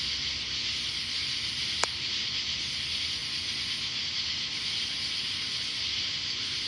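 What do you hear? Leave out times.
Steady high hiss of night-time outdoor air during a thunderstorm.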